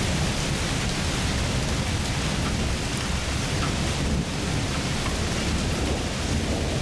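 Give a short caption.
Thunderstorm: steady rain with a continuous low rumble of thunder.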